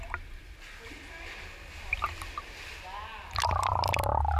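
Seawater lapping and sloshing at the surface. About three and a half seconds in, the camera dips underwater and a loud rush of bubbling, splashing water is heard for about a second, cutting off suddenly.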